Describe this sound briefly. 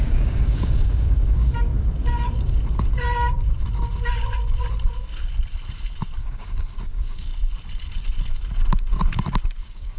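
Mountain bike riding down a snowy, muddy trail: wind buffeting the camera's microphone over a steady low rumble of tyres on the track.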